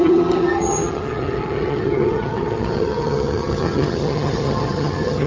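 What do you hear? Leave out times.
Onboard running sound of a Toei Mita Line 6300 series early car with a Hitachi GTO-VVVF inverter: the traction motor whine rises slowly in pitch as the train gathers speed.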